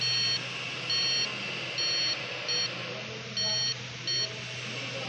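Handheld power-probe circuit tester beeping in short, irregular pitched beeps, about seven of them, as its tip is touched to fuse contacts in the engine-bay fuse box. Its display reads 12.5 V, so the fuses are live. A steady low hum runs underneath.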